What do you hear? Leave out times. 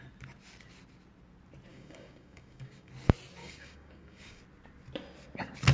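Ballpoint pen scratching across a sheet of paper on a tabletop as words are written.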